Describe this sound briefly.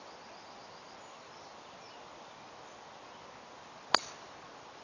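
Golf club striking a teed-up ball on a tee shot.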